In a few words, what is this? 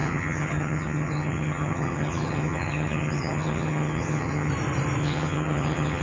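ambient noise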